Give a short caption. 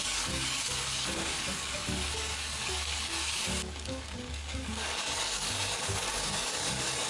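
Diced vegetables and rice sizzling in sesame oil in a pot while a wooden spoon stirs and scrapes them, with a few light knocks of the spoon.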